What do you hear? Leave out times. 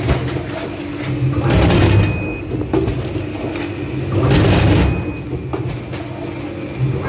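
Small vertical powder packing machine running through its packing cycles.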